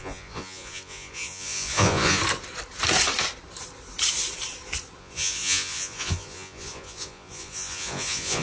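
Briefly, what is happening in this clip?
Small handling sounds of a glue stick and paper: a few soft knocks and clicks as the stick and its cap are handled.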